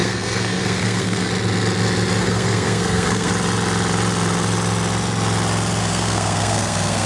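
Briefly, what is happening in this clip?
Magirus Deutz pulling truck's diesel engine running loud and steady under load as it drags a weight-transfer sled.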